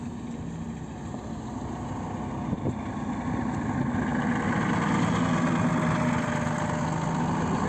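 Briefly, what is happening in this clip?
Mercedes-Benz O405 city bus engine running as the bus drives slowly past at close range.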